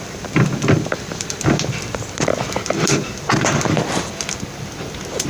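Hand patting and pressing a stack of thin maida sheets flat on a dosa tawa: a few soft dull taps mixed with sharp little clicks.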